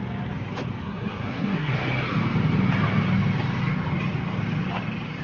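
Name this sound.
vehicle engine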